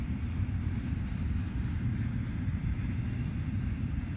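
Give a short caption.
Double-stack intermodal freight train rolling past, its container cars making a loud, steady low rumble with wheel and rail noise.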